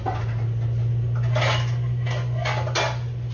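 Dishes and kitchen utensils clattering as someone rummages for a bowl: several clinks and rattles, with a sharp knock about three seconds in, over a steady low hum.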